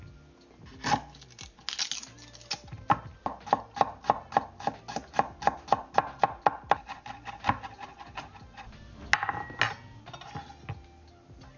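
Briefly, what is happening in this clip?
Chef's knife chopping on a bamboo cutting board. It starts with scattered single cuts.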